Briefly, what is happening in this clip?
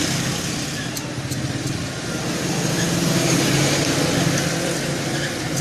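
Low rumble of engines from road traffic, swelling and fading, with a few faint clicks of small screws and plastic plug parts being handled.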